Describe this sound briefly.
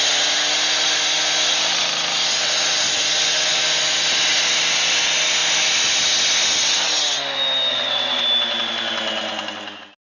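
Fast Cut SLR gas cut-off saw running at full throttle as its diamond blade cuts through a concrete pipe.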